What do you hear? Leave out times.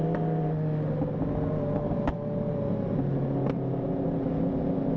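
Yamaha R1 inline-four engine running under load at road speed, heard from the bike with wind rushing past.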